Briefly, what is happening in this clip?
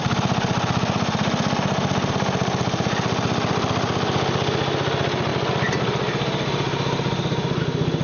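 Vintage Garden Mark garden tractor engine running steadily under load while it tows a trailer of log rounds.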